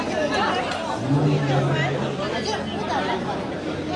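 Audience chatter in a hall: many voices talking at once, none to the fore, with a low steady hum lasting about a second and a half near the middle.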